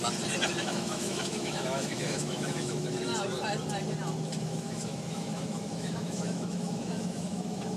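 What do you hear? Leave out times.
Cabin noise of an Airbus A320-232 taxiing slowly: a steady hum from its IAE V2500 engines and air system.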